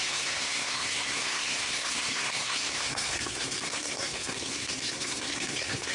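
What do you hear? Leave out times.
Chicken leg quarter going into hot oil in a frying pan: a loud sizzle starts abruptly as it goes in and keeps up steadily, peppered with crackles and spits.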